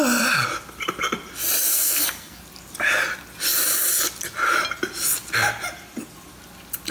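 A man's short pained cry that rises and falls in pitch, then a series of sharp hissing breaths through the mouth, the reaction to the burn of extremely spicy instant noodles.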